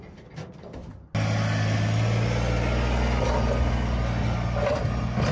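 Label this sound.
tractor engine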